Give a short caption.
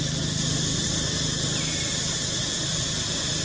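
Forest ambience: a steady high-pitched drone of insects under a low engine hum.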